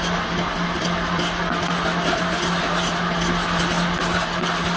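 Light clicks of a paint spoon and stirring stick knocking against a plastic tub of paint, two close pairs, one about one and a half seconds in and one near the end, over a steady low hum.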